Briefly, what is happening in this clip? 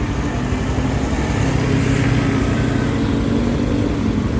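A motor vehicle engine running steadily close by, with a low wavering hum under dense noise.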